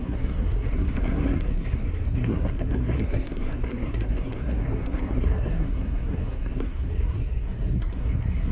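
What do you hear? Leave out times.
Wind rushing over the camera microphone, and the knobby tyres of a Norco mountain bike rolling fast over dirt and leaf litter on a singletrack descent. Scattered knocks and rattles come from the bike over bumps.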